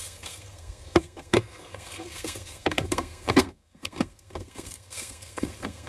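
Sharp hard-plastic knocks and clatter as the plastic cover of a Hitachi automatic water pump is handled and set over the pump: two knocks about a second in, a cluster around three seconds, then lighter clicks.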